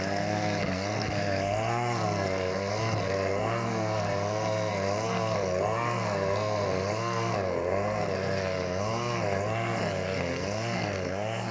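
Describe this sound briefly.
Husqvarna 542RBS 42cc two-stroke backpack brush cutter running continuously as its 2.4 mm square nylon line cuts cogon (lalang) grass.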